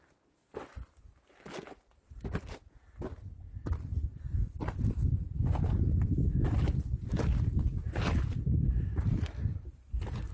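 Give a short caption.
Hiking boots crunching step by step on loose rock and gravel of a steep mountain trail.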